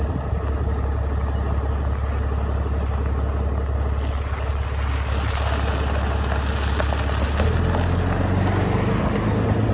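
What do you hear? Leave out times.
Pickup truck driving on a dirt road, heard from inside the cab as a steady low engine and road hum.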